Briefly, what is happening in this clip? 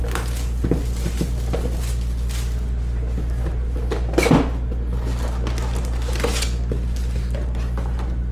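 Foil trading-card packs crinkling and tearing as they are opened by hand, with scattered rustles and sharper crackles of wrappers and cards, over a steady low hum.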